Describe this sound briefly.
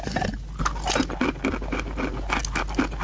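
Chalk being bitten and chewed close to the microphone: a dense, continuous run of dry crunches and crackles, with sharper louder bites here and there.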